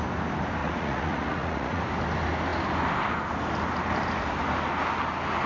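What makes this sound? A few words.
jet engine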